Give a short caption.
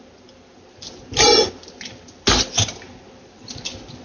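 Scattered small clicks, scrapes and rustles, about a dozen in all, from a knife working into a northern pike's belly and hands gripping the slippery fish in paper towel on a plastic cutting board.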